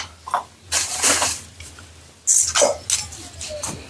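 A small blade cutting and scraping into the wall of a plastic drum around a marked hole. It comes in irregular rasping strokes, with a longer scrape about a second in and the loudest strokes about two and a half seconds in.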